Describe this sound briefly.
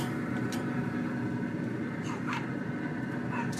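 Metal tongs clicking and scraping against a grill grate and a foil pan, in scattered sharp clicks over a steady machine hum.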